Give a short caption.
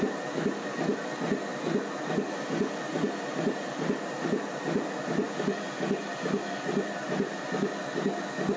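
Banknote printing press machinery running with a quick, regular clatter and a steady whine.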